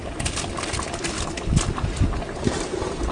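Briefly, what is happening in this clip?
Large pot of fish head soup boiling and bubbling over a wood fire, with many small scattered crackles and pops.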